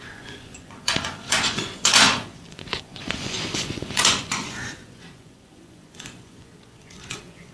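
Scissors snipping through two layers of cloth, cutting a kurta's neckline curve: a string of sharp blade clicks and short rasps of cloth, with the cloth rustling as it is moved. The cuts come close together at first and thin out after about five seconds.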